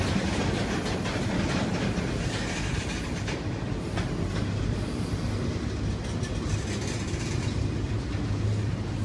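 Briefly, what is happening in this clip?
Florida East Coast Railway intermodal freight cars (double-stack container cars and trailer flats) rolling past at a crawl, about 7 mph.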